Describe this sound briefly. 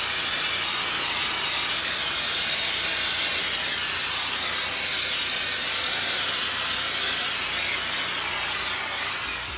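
Hot-water pressure washer's jet blasting asphalt: a loud, steady hiss and spatter of water on the pavement, with a steady machine hum underneath.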